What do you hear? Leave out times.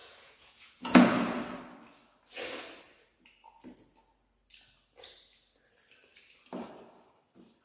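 Close-miked eating sounds of rice and curry eaten by hand: wet chewing and lip smacks.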